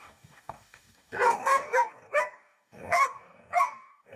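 A young yellow Labrador retriever barking at his chew bone: a quick run of four high barks about a second in, then two more, the last one held longer.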